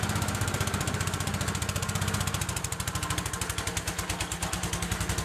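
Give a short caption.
Small gasoline engine of a walk-behind snowblower running steadily.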